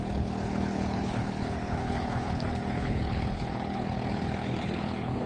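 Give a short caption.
Engine running steadily at one speed, a constant hum with no change in pitch.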